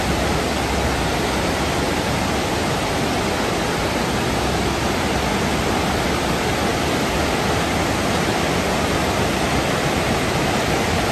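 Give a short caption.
Steady rushing of water, an even hiss with no breaks.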